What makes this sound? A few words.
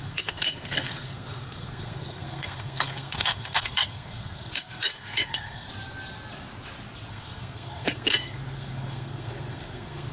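bowl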